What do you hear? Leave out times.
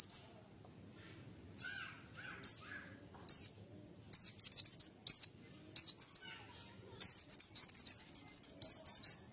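White-eye (pleci) singing.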